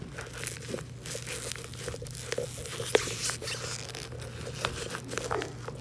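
Rustling and scraping as fingers push yarn-wrapped dolls down into a hollowed-out pumpkin, with scattered small clicks and one sharp click about three seconds in.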